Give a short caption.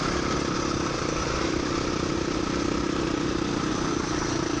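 Dual-sport dirt bike engine running at a fairly steady throttle while riding, its pitch holding nearly level throughout.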